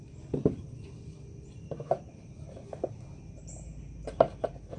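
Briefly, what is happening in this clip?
Wooden boards knocking and tapping together as they are handled and fitted into a small box.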